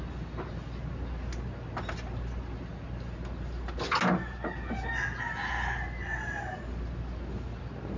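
A sharp knock about four seconds in, then a rooster crowing once for about two seconds, over a low steady hum.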